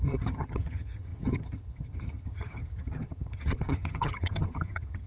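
Knocks and bumps on an aluminium boat hull as a caught largemouth bass is handled, with the camera itself being jostled. Several sharp knocks, the loudest a little under a second apart near the middle, over a steady low rumble.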